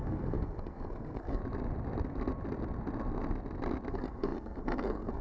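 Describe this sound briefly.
Riding noise of a bicycle ride through city traffic in the rain: a steady, uneven rush of wind on the microphone mixed with passing traffic.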